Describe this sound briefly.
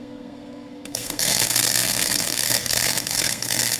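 Nagano MIG 130 gasless flux-core MIG welder running a bead on steel plate.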